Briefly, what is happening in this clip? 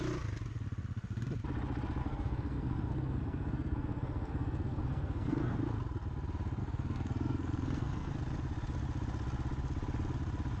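Adventure motorcycle engine running while riding, its note shifting a few times with throttle and gears.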